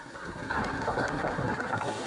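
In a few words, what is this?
scuba regulator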